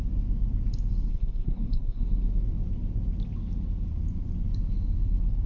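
Steady low muffled rumble, as if heard through thick walls, with a few faint light ticks scattered over it.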